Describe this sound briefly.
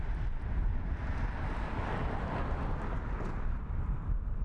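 Wind buffeting the microphone with a heavy low rumble.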